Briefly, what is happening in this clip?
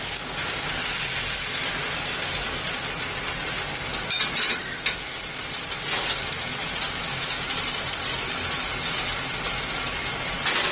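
Fat sizzling in an iron frying pan on a gas burner.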